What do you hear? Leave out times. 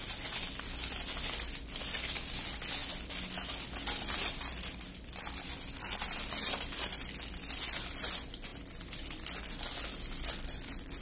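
Small plastic bags of diamond painting drills crinkling as they are handled and shuffled by hand, with an irregular run of rustles and crackles throughout.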